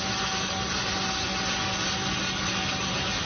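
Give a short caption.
Robotic arc welding on a steel plate: the welding arc gives a steady hiss and crackle over a machine hum.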